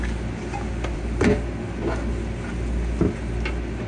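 Fish-filleting work on a cutting board: one sharp knock about one and a half seconds in, and a softer one later, over a steady low hum.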